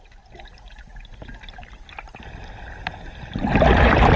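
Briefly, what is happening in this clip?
A scuba diver breathing through a regulator underwater.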